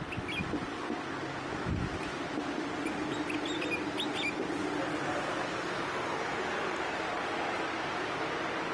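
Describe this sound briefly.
Dry-erase marker squeaking on a whiteboard in short strokes as words are written, in a few clusters of brief high squeaks over steady room noise.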